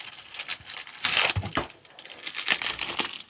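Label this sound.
plastic packaging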